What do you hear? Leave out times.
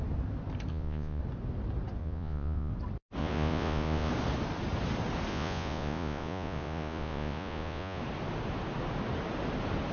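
Ocean surf breaking and washing over sea rocks, a steady rushing with wind on the microphone.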